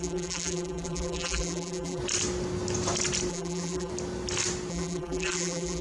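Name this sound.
Rubik's cube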